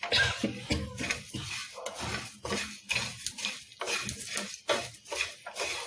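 Coriander seeds being dry-roasted in a pan: a metal spatula stirring and scraping them around the dry pan, the seeds rustling and rattling in quick, irregular strokes, several a second.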